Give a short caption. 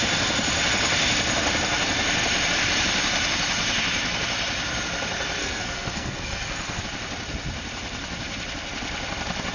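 Boeing CH-47F Chinook taxiing: its twin Lycoming T55 turboshaft engines whine steadily over the fast beat of its two tandem rotors.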